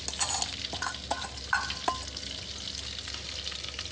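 Diced chicken tipped from a stainless-steel bowl into a pot of boiling chicken broth, with a short splash, then several clinks of the metal bowl against the pot. The loudest is a ringing clink a little under two seconds in, all over the steady boil of the broth.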